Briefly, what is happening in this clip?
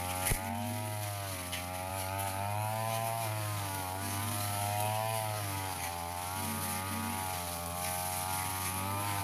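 Yasuka backpack brush cutter's engine running at working speed, its pitch wavering up and down continuously as the blade cuts through grass and weeds.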